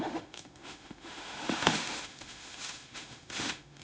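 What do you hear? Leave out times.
Zipper on a faux patent leather handbag being pulled open, with rustling as the bag is handled.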